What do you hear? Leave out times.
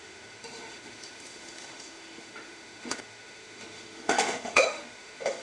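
Steel spoon clinking and scraping in metal pans as cashews and raisins fried in ghee are tipped into the payasam, the hot ghee sizzling as it hits the coconut milk.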